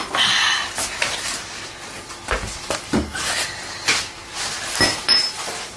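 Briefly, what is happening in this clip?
Irregular metallic clinks and knocks of hand tools and parts as a dirt bike's front axle is worked loose and the front wheel is pulled from the fork.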